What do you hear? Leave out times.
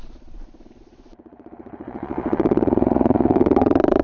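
Motorcycle engine pulling away and accelerating through the gears.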